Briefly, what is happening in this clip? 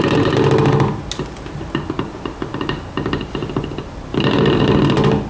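Homemade three-piston Stirling engine running a magnet-and-coil generator, its oscillating magnet rattling fast against the plastic coil holder.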